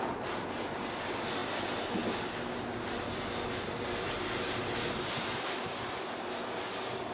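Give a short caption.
Motorized roll-up shutter door of a garage running down, a steady mechanical noise with no clear pauses.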